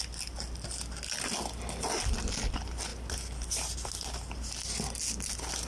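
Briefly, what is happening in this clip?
Plastic shrink-wrap being torn and peeled off a CD case.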